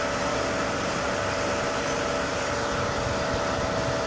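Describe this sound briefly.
HarbourCat ferry's diesel engines running, a steady drone with several whining tones.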